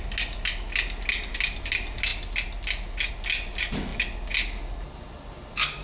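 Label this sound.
ratchet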